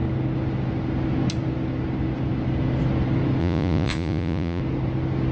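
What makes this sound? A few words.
magnet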